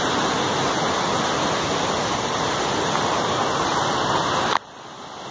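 Steady rushing noise of a nearby waterfall. About five seconds in it drops off suddenly, then builds back up gradually.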